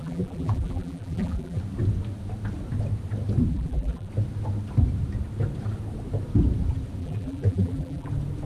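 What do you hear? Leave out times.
Wind buffeting a boat-mounted camera's microphone: a steady low rumble with irregular thumps.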